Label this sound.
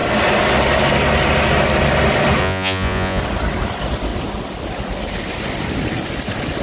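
tugboat engine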